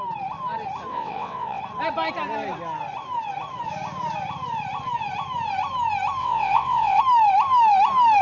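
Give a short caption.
Police vehicle siren sounding a fast, repeating rise-and-fall wail.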